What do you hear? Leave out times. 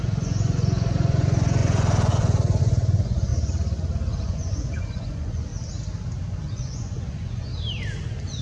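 Motor vehicles passing on a nearby road.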